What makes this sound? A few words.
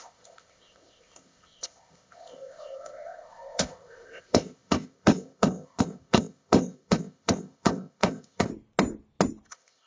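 hammer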